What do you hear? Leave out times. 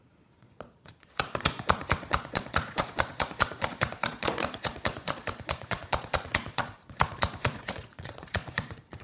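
A deck of cards being shuffled by hand.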